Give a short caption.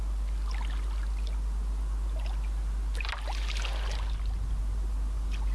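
Shallow lake water sloshing and trickling around a wading angler's legs and landing net.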